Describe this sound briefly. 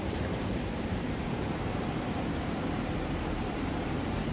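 Steady whirring of a greenhouse air-circulation fan with a faint hum, heavy in the low end.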